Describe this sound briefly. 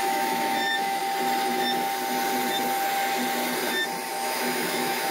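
CNC router spindle running with a steady high whine as its bit carves a relief pattern into a wooden panel, over a faint even hiss.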